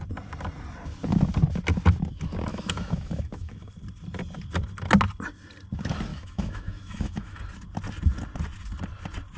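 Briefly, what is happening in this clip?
Irregular clicks and knocks of a hand tool working star-head bolts out from under a car's lower dashboard panel.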